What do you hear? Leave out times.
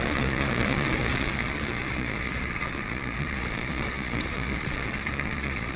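Yamaha XT660Z Ténéré's single-cylinder engine running at a steady cruise, heard from the bike itself, with wind on the microphone and tyre noise.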